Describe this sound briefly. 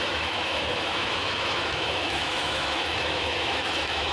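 Dyson DC40 upright vacuum cleaner running steadily, its motor and airflow giving a high whine. Grit and debris crackle and rattle up through the nozzle.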